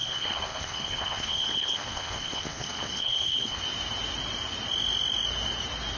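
Crickets singing: a continuous, very high-pitched shrill trill with a lower trill that swells and fades every half-second to second.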